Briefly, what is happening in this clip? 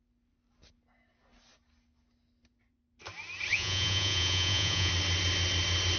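Electric drill spinning a snowmobile oil injection pump on the bench.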